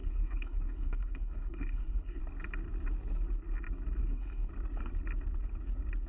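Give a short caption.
Wind buffeting the microphone and tyre rumble from a bicycle rolling along an asphalt trail.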